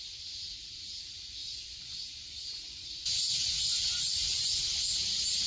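Steady, high-pitched hiss of a summer insect chorus in woodland, growing louder about three seconds in.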